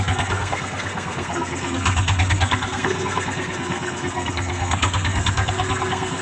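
Small fishing boat's engine running steadily under way, with water rushing and splashing along the hull.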